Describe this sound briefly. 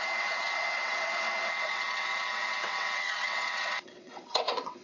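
Metalworking tool sounds.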